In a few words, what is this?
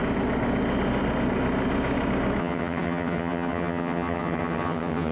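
reversing alarm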